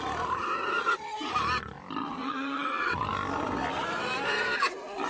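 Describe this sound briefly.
Several domestic pigs grunting, their calls overlapping without a break.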